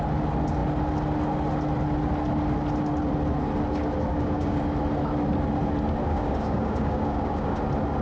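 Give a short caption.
Interior running sound of a 115 series electric train's motor car at speed: a steady hum from the traction motors and gears, whose pitch shifts a little, over the rumble of wheels on rail.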